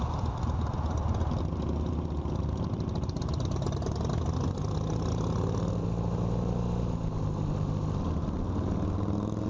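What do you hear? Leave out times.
Honda Hondamatic motorcycle engine running while riding in traffic, heard from on the bike.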